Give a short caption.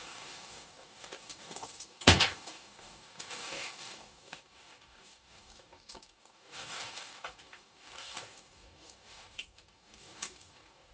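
Handling noise from someone crouched working on water hoses.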